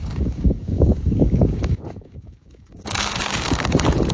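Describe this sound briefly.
Wind buffeting the microphone, with handling knocks.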